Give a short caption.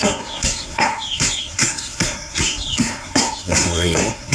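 Pestle pounding spice paste in a stone mortar.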